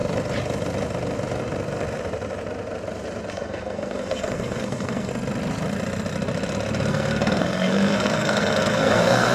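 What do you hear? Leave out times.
Twin-cylinder two-stroke petrol engine of a large-scale Su-29 model aeroplane (3W-170) running steadily at low throttle.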